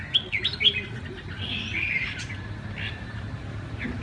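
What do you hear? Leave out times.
Caged red-whiskered bulbuls singing in short, repeated chirping phrases, one after another.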